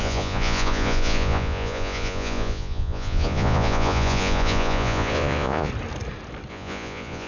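Wind rushing over the microphone of a mountain bike riding down a dirt downhill trail, with the tyres and bike clattering over rough ground in many small knocks. The rush eases somewhat near the end.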